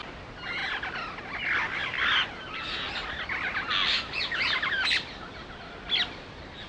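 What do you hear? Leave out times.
Birds chirping and twittering, many short calls overlapping in a dense, continuous chorus.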